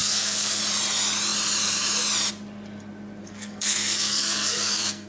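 Aerosol cooking-oil spray hissing out of the can onto a metal cake pan in two long sprays. The first runs until about two seconds in. After a pause comes a brief puff, then a second spray of just over a second.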